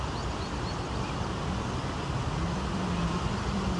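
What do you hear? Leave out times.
Outdoor hillside ambience.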